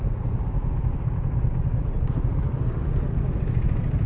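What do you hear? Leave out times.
Motorcycle riding along a highway, its engine running under a dense, steady low rush of road and wind noise.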